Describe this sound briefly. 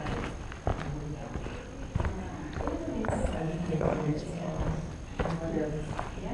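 Footsteps on loose rock rubble, an irregular run of knocks and scrapes underfoot, with faint voices talking further off.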